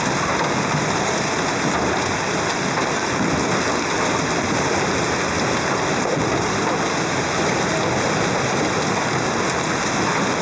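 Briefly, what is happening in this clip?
Heavy hailstorm: hailstones and rain falling on the street and parked cars in a steady, dense patter of countless small hits.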